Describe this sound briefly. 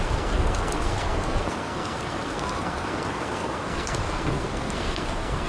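Steady rain falling.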